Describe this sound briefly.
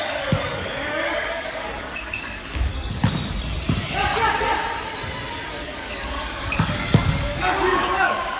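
Volleyball rally in a large hall: the ball is struck again and again, each hit a sharp smack that echoes, while players shout calls to one another.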